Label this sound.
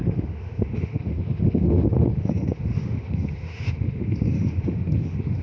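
wind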